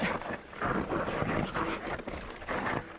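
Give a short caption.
Mountain bike descending a steep, loose, rocky trail: tyres crunching and sliding on loose gravel and dirt, with irregular knocks and rattles as the bike bumps over rocks.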